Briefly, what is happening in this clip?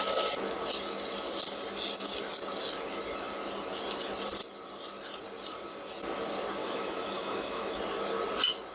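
Sliced onions sizzling in hot oil in a nonstick frying pan as they are stirred with a silicone spatula, frying toward golden brown.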